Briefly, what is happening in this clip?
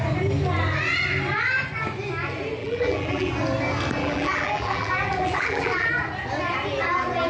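Young children's voices chattering and calling out, several at once, with no let-up.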